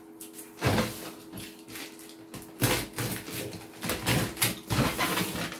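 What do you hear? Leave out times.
Irregular knocks, clatter and rustling of objects being handled and shifted about under a wooden workbench, with a steady low hum underneath.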